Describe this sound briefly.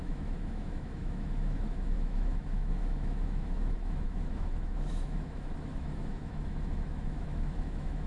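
Steady low rumble inside the cabin of a Boeing 787-8 taxiing after landing, engines at idle.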